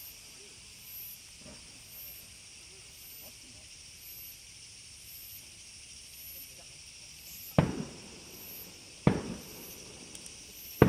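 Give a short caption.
Fireworks shells bursting one after another.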